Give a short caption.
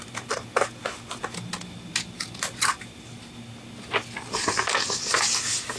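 Scissors cutting out a paper template.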